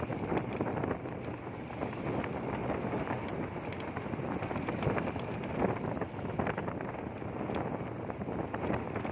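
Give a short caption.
Wind buffeting the microphone on a moving motorcycle, with the bike's running and road noise mixed in, a steady gusting rush.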